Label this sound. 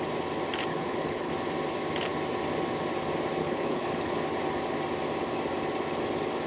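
diesel locomotive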